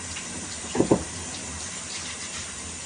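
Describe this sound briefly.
A sink tap running steadily as the washing machine's lint-clogged coin/lint trap filter is rinsed under it, with a few sharp knocks along the way.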